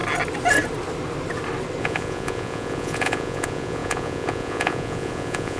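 Steady hum inside a stopped railway sleeper car, with a few short sharp clicks scattered through it, the loudest about half a second in.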